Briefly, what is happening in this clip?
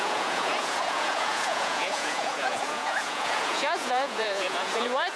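Surf breaking and washing up a sandy beach in a steady rush.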